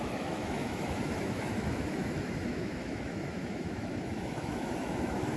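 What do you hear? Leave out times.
Ocean surf breaking and washing up a beach, mixed with wind buffeting the microphone.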